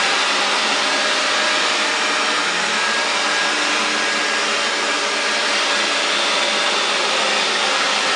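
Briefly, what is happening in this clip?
Xiaomi Roborock S50 robot vacuum running: the steady whir of its suction fan, even throughout, with a few faint steady tones in it.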